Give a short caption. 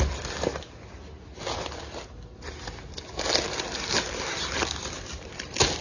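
Rustling and crinkling as a thin fabric shopping bag is opened and a plastic-wrapped bunch of spinach is pulled out of it, in irregular handling noises.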